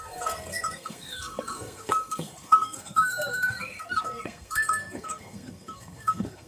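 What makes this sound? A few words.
goat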